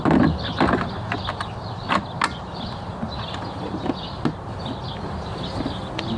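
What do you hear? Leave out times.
Hard plastic clicks and knocks as the battery compartment lid of a Ryobi 40V HP electric mower is opened and a 40V lithium battery is slid into its track and pressed home.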